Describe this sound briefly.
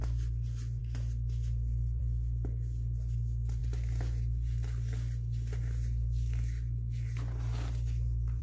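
Chunks of sky-blue baking soda crumbled and squeezed by hand, giving an irregular run of dry crunches and crackles as pieces break and powder falls away. A steady low hum runs underneath.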